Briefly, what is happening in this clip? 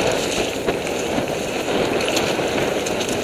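Mountain bike riding fast down a dirt singletrack: steady tyre noise on the trail, with scattered rattles and knocks from the bike.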